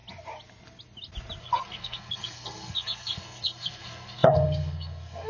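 Olive egger baby chicks peeping, many short high peeps a second. A loud thump comes about four and a half seconds in, and a drawn-out pitched voice sound that rises and falls follows near the end.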